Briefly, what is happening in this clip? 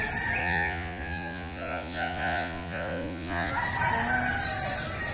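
Rooster crowing, several long calls in a row.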